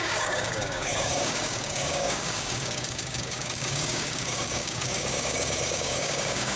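1950 Morris Minor's 918cc side-valve four-cylinder engine starting up at the very beginning and then running steadily at idle.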